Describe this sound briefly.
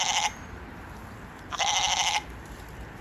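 Several goats bleating.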